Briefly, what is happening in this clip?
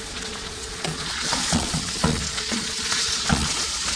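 Chopped okra frying in oil in a pan while being stirred with a wooden spatula.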